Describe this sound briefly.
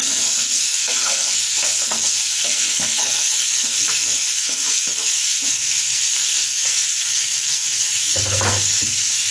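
Diced raw chicken sizzling in hot oil and garlic-ginger paste in a non-stick pan.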